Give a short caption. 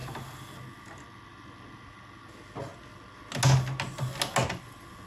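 Grundig GVP 500R VCR's tape mechanism at work on a VHS cassette: a motor runs with a low steady hum while the cassette carriage and tape-threading parts clack and click.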